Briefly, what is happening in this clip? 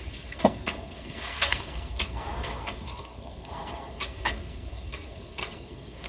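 Small camp heater burning with a low steady rumble, under scattered clinks and taps of glass and utensils on the table.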